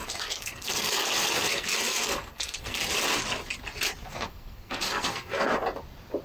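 Clear plastic bag crinkling and rustling as a pistol is pulled out of it, densest in the first few seconds, then a few shorter rustles and light handling knocks.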